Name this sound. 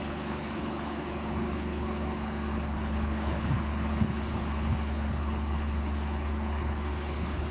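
railcar engine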